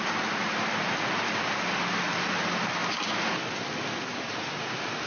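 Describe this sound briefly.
Egg, ham and corn filling frying on a hot flat-top griddle: a steady sizzle.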